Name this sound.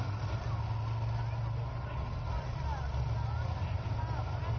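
combine engine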